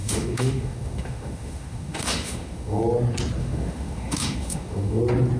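A horse-training stick (whip) swished and slapped against the sand in sharp, irregular snaps, about eight in all, to get a horse used to the whip.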